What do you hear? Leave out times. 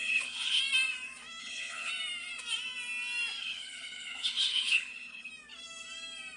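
Several cats, adults and kittens, meowing together: many high, overlapping mews that rise and fall in pitch in an almost continuous chorus.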